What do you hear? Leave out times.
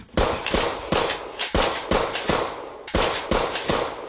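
Gunfire.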